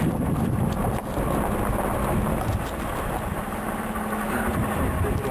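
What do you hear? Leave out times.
Car driving up a gravel road, heard from inside: a steady engine hum under tyre and road noise.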